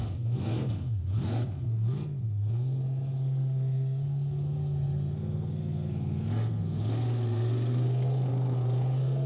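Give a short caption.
LS-swapped 6.0 L V8 with headers in a lifted Jeep Wrangler YJ, revving as it pushes through deep water.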